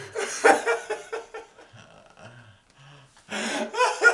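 People breathing hard and gasping, with short, broken voice sounds. The voice sounds are loudest about half a second in and again near the end.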